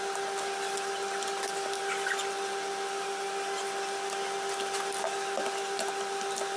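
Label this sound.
electrical hum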